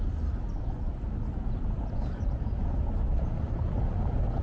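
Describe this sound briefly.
Outdoor street ambience.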